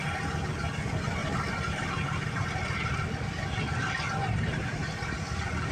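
Wind buffeting the microphone: a steady, choppy low rumble with a rustling hiss over it.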